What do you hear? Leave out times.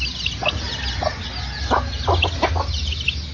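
White Kelso gamefowl hen clucking in short repeated notes while her chicks peep in quick high chirps, over a steady low hum.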